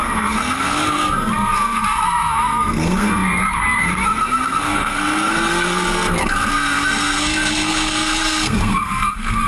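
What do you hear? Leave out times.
BMW E36's engine revving up and down over and over as the car drifts, with its tyres squealing on the tarmac.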